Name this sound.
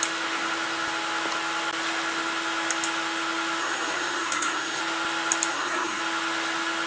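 mouse click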